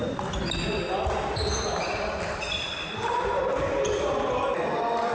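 Table tennis rally heard from across a sports hall: the ball clicking off the rackets and the table at irregular intervals, with short high squeaks that are likely sneakers on the hall floor.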